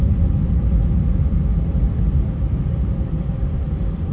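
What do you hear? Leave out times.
Cabin noise inside an Airbus A319 with IAE V2500 engines, heard as a steady low rumble with a faint steady engine hum, as the airliner taxis.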